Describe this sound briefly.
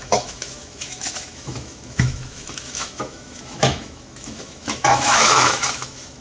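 Plastic cling wrap being pulled off its roll and stretched crinkling over a stainless steel mixing bowl.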